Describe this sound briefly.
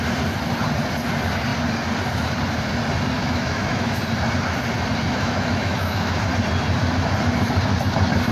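Loaded coal hopper cars rolling past at close range: a steady, continuous noise of steel wheels running on the rails.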